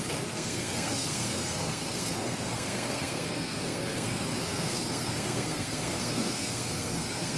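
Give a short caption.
Gravity-feed spray gun hissing steadily with compressed air as it sprays silver paint.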